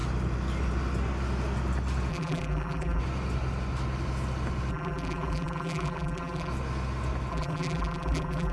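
Tow truck's engine running steadily while driving, heard from inside the cab as a low drone with tyre and road noise. Light ticks come and go throughout.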